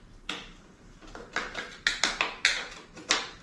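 SwellPro Splash Drone 3+ body and parts being handled during assembly: a run of sharp clicks and scrapes, bunched in the middle.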